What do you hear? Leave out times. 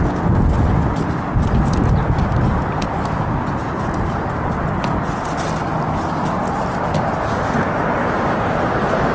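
Footsteps crunching on loose gravel under steady wind noise.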